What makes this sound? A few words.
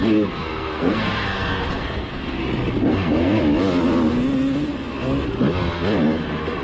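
dirt bike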